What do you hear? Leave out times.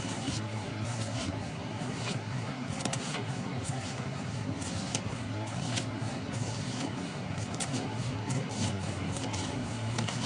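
Pages of a glossy album photobook being turned by hand: a running series of short papery flicks and rubs, over a steady low background hum.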